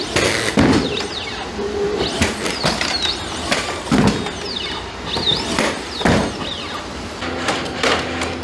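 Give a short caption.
Boston Dynamics Spot quadruped robot working a door: a steady motor hum with scattered clicks and knocks.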